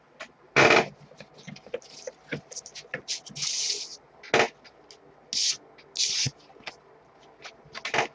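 Baseball cards being handled and gathered up on a table: scattered rustles, scrapes and light taps. The loudest is a short rustle about a second in.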